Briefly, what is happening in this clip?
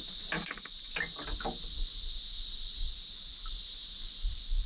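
Steady high-pitched insect chorus buzzing throughout.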